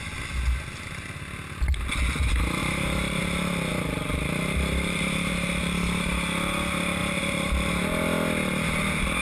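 Dirt bike engine heard from the rider's seat. About one and a half seconds in there is a sharp clack, after which the engine runs steadily and louder, rising and falling in pitch near the end as the throttle is worked.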